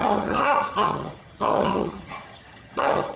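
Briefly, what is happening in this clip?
Beagle puppies barking and yapping, many short high barks one after another.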